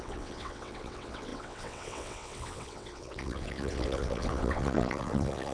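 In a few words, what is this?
aquarium water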